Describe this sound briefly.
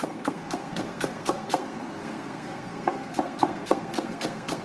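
Misono 440 chef's knife rapidly julienning a white vegetable.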